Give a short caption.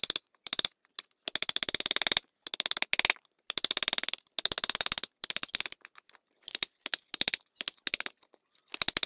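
A hand gouge paring curled shavings from the inside of a wooden bowl.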